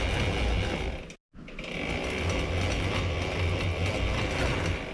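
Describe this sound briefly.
Mountain bike drivetrain being cranked backward by hand while the chain is lubed: the chain runs through the cassette and derailleur with a steady ratcheting whir from the rear freehub.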